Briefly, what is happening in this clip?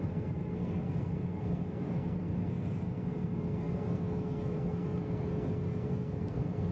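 Cabin noise of an Airbus jet airliner in flight, heard from a window seat by the wing: a steady, deep rush of jet engines and airflow.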